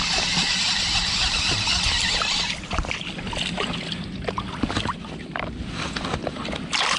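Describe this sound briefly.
Shallow bay water sloshing and lapping close to a wading angler.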